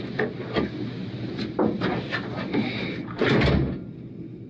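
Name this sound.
door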